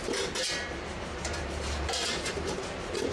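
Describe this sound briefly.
Short metallic clinks and knocks as a steel-plate helmet shell is handled on a workbench.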